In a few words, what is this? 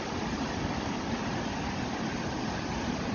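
stream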